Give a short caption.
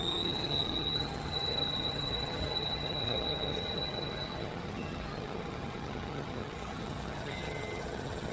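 Alstom X'Trapolis electric suburban train pulling into a platform and braking to a stop, its motor whine falling in pitch as it slows.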